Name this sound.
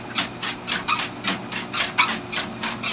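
dog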